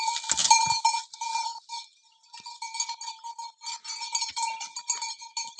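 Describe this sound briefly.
Metal bell worn by a camel clanking irregularly as the camel moves, its ringing tone coming and going.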